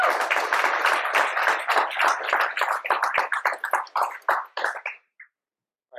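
Audience applauding: a burst of clapping that starts at once and thins out, dying away about four and a half seconds in.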